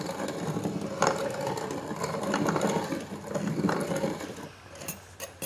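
Hand-cranked piston ring filer grinding the end of a top compression ring to open up its end gap, the crank turned in a steady run for about five seconds. A few sharp clicks follow near the end.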